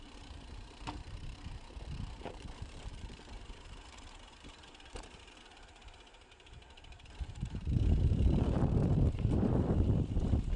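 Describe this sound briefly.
Mountain bike rolling down a dry dirt trail: tyre and trail noise with the bike rattling and sharp clicks.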